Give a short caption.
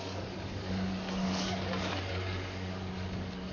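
Wind rumbling on the microphone during a chairlift ride.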